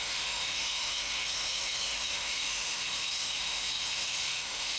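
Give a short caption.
Bavaria SL 130i mobile bandsaw mill running.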